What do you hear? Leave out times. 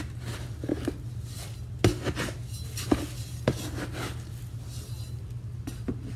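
A slotted metal cat-litter scoop digging and scraping through granular litter in a plastic litter box, with sharp clinks and knocks as it hits the box and a rasping, sifting hiss as the grains pour through the slots. A steady low hum runs underneath.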